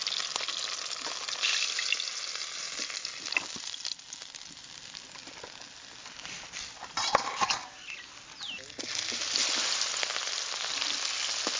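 Hot oil sizzling in a steel kadai as fried fish is lifted out with a metal spatula, with a few sharp clinks of metal on metal near the middle. The sizzle is quieter midway, then jumps louder about two-thirds of the way through as sliced onions go into the hot oil.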